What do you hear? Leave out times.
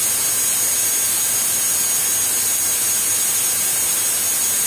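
Steady, even hiss of cabin noise in a Diamond DA42-VI twin-diesel aircraft climbing at full power, with no distinct engine or propeller tone standing out.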